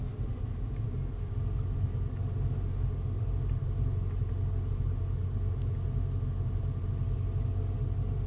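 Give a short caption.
Vehicle heard from inside the cab while driving: steady engine and road rumble with a faint steady whine above it, slowly growing louder.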